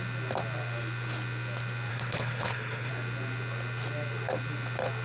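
Glitter slime being pressed and swirled by hand, giving about eight short, sharp pops and clicks at uneven intervals, over a steady electrical hum.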